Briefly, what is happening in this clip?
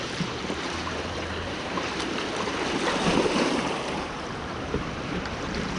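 Fast, shallow river water rushing and splashing around a kayak running riffles, with paddle splashes.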